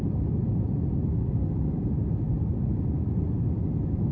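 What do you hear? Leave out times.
Steady, loud cabin rumble inside an Airbus A321 climbing after takeoff: jet engine and airflow noise heard from a window seat over the wing, deep and even with no change.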